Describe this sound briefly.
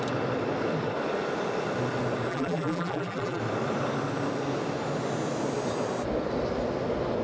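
Steady, dense din of a busy exhibition hall with a mechanical rumble.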